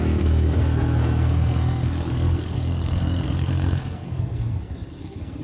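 Motor vehicle engine running steadily nearby, then fading away about three and a half to four and a half seconds in.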